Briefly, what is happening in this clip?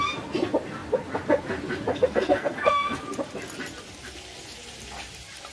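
Chickens clucking.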